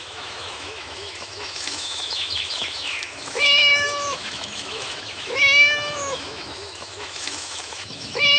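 Young tabby cat meowing three times, each meow short and high-pitched, a couple of seconds apart.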